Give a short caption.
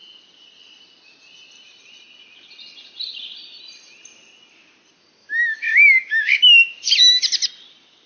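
A songbird singing: four loud, rapid warbling phrases with softer twittering between them.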